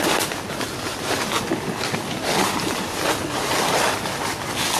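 Scattered rustling and crackling, with one sharp click about half a second in.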